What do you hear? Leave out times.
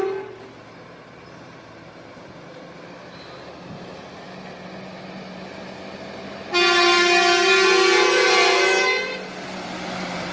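Truck horn sounding two loud long blasts.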